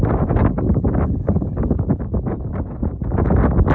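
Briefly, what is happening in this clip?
Wind buffeting the microphone, a loud rumble that swells in gusts, with frequent short crackles over it.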